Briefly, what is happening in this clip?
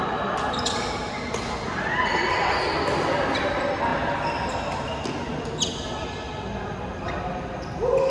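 Badminton rackets hitting a shuttlecock in a doubles rally: sharp, irregular smacks that echo in a large hall, over indistinct chatter from players around the courts.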